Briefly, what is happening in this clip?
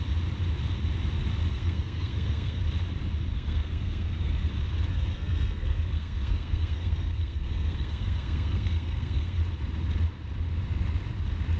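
Ducati Multistrada motorcycle riding at a steady pace: a constant low rumble of engine and road noise.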